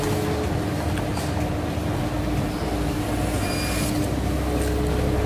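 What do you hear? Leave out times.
Steady fast-food dining-room background noise: a constant hum with one low steady tone under it, and a few faint clicks of clatter.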